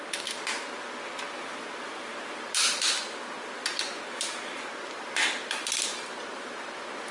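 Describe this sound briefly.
A 3/8-inch-drive torque wrench ratcheting and clicking as cylinder head bolts are tightened one after another in the torque sequence.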